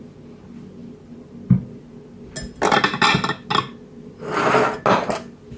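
White china bowls and plates clattering and clinking against each other as they are lifted apart and set down. A single knock, then a burst of clatter around three seconds in, a short scrape, and a sharp clink, the loudest, just after five seconds.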